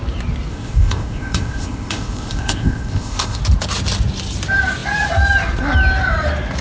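A rooster crows once about four and a half seconds in, one long call lasting about a second and a half. Several sharp clicks and knocks come and go throughout and are louder than the crow.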